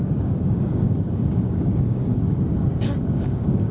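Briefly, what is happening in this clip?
Steady cabin noise of an Airbus A330-300 airliner on final approach: an even, low rumble of engines and airflow heard from a seat behind the wing.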